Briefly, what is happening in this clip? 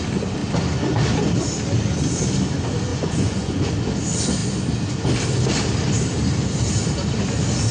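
Passenger train coach running along the track under braking, heard from an open window: steady wheel-on-rail rumble with irregular clacks over the rail joints.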